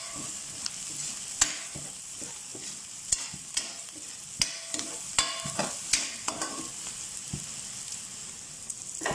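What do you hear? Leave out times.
Metal ladle stirring chopped onion and garlic in a stainless steel wok: irregular clanks of the ladle against the pan, many ringing briefly, over a steady sizzle of frying.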